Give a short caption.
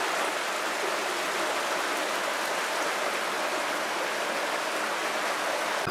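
Shallow stream running over rocks and stones, a steady, even rushing.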